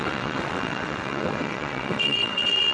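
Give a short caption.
Dense city road traffic heard while riding through it.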